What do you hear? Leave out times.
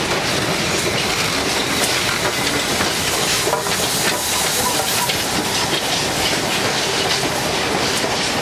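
Railway coaches rolling past, their wheels clicking rhythmically over rail joints and points and growing louder.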